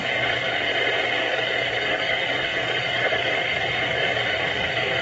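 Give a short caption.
Steady interior noise of a JR West 221 series electric train, heard from the front of the car behind the driver's cab, an even hum and rush with no separate events.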